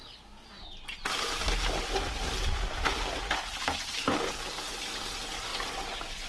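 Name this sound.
water splashing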